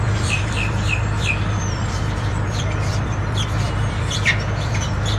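Small birds chirping in the background: short, quick downward-sliding chirps, several a second in the first second and a half, then scattered ones, over a steady low hum.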